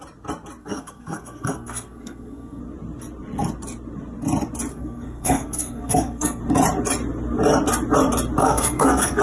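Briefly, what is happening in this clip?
Scissors cutting through stretchy lightweight fabric.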